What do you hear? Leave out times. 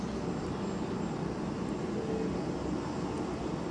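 Steady mechanical drone of airport apron noise, the running engines of aircraft and ground service equipment around a parked Boeing 747-8 freighter, with a low hum that holds level and does not change.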